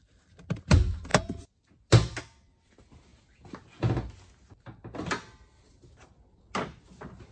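A string of separate clunks and clicks from the bonnet of a Mazda 6 being released and opened: the interior release lever pulled, the bonnet latch and safety catch letting go and the bonnet lifted. The loudest clunks come about a half and two seconds in.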